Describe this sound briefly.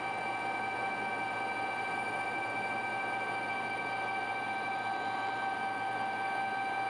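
Helicopter cabin noise in flight: a loud, steady rush with several steady high whining tones over it.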